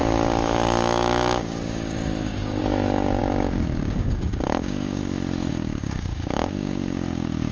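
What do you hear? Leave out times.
SSR 125 pit bike's 125cc four-stroke single-cylinder engine under way.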